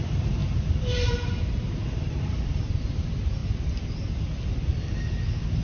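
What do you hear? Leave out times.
A steady low outdoor rumble.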